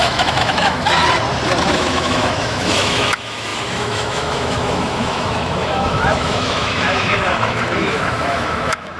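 Indistinct chatter of bystanders over a steady background noise, broken by two sharp clicks, one about three seconds in and one near the end, each followed by a sudden drop in level.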